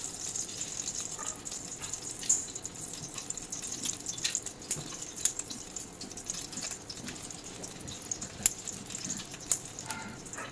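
Hot mustard oil sizzling in a kadai around bay leaves and dried red chillies, with scattered sharp crackles and pops as whole spices are dropped in for tempering.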